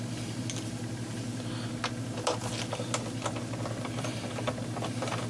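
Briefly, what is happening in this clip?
Small hex-bit screwdriver backing out screws from a metal bottom panel: a patter of small clicks and scrapes.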